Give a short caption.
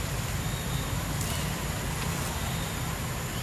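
Outdoor ambience: a steady low rumble under a steady high hum.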